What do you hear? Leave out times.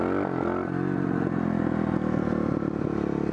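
Pit bike engine running as it is ridden.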